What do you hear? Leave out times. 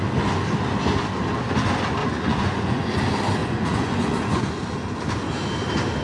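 Freight cars rolling past at close range: a steady rumble of steel wheels on rail with clickety-clack over the rail joints, and a few brief, thin wheel squeals now and then.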